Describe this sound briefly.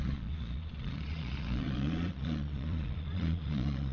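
John Deere 4240's six-cylinder turbo diesel engine running under heavy load while pulling a plough.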